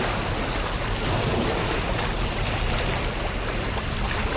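Steady rush of wind and water heard from aboard a moving boat, with a low rumble underneath.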